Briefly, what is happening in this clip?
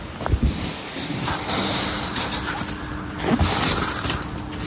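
A bare hand sweeping wet snow off a car's windshield glass: soft brushing and scraping with a few light knocks, fairly quiet.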